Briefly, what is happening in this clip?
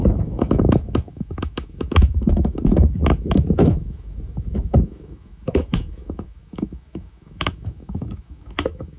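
Irregular clicks, knocks and rustling from a handheld phone camera being handled and moved.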